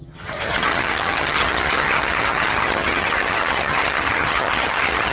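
Audience applause at the end of a choral piece, breaking out a moment in and holding steady.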